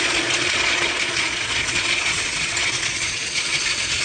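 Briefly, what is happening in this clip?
Battery-powered Plarail toy train, a 400 series Tsubasa coupled to an E4 series Max Yamabiko, running on plastic track. Its motor and gears make a steady whir, and its wheels click and rattle over the track.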